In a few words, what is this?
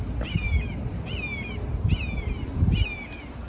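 bird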